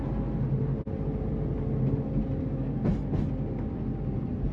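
Narrow-gauge train running, heard from the locomotive cab: a steady low engine hum with rail noise, a brief drop-out about a second in, and a couple of sharp clacks about three seconds in as the wheels run over the track.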